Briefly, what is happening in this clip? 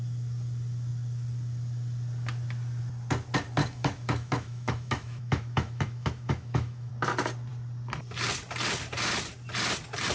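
Industrial sewing machine stitching a hiking-boot upper in rapid runs, with a steady low hum in the long pause between runs.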